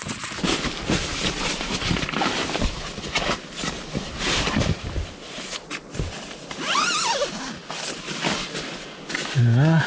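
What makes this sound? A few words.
fabric rustling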